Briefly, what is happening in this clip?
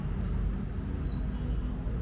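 Street traffic noise: a steady low engine rumble from motor vehicles running close by.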